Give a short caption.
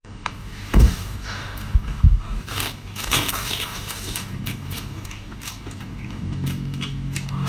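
Close-miked chewing and biting of braised octopus: wet smacking and squelching mouth sounds with irregular sharp clicks.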